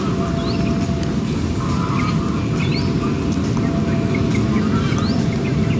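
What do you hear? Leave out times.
Outdoor ambience: a steady low rumble with a faint steady hum, and four or five short, faint rising bird chirps at intervals.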